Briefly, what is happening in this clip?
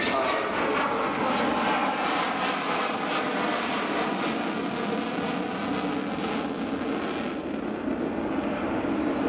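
Avro Vulcan's four Rolls-Royce Olympus turbojets running as the big delta-wing bomber flies past overhead. The engine sound.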